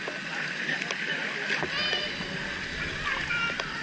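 Swimming-pool water splashing and lapping at the surface as children swim close by, heard from right at the waterline: a steady wash of water with small splashes, and faint voices in the background.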